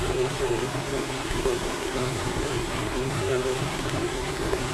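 Steady electrical hum with a constant higher tone over a faint hiss, unchanging throughout: background room tone and microphone noise during a pause in the talk.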